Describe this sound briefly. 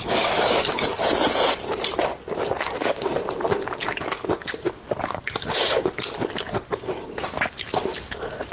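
Close-miked chewing of fried pig intestines, vegetables and rice: continuous wet smacking and crunching bites with irregular clicks, coming in louder clusters as each new mouthful is taken.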